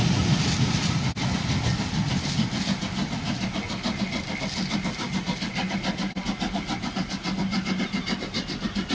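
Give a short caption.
Passenger coaches of a train rolling past close by, their wheels rumbling on the rails.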